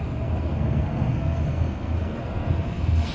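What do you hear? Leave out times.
Scania multi-axle coach running at road speed: a steady low engine and road rumble, with several brief hissing sounds spread through it.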